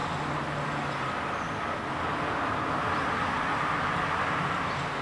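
Steady rushing outdoor background noise with no distinct events, with a few faint, short high-pitched sounds.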